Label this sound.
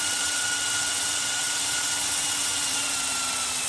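fan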